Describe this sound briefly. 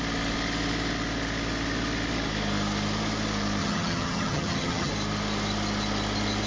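Case 235 compact tractor's diesel engine running steadily under the operator, its speed dipping and recovering several times.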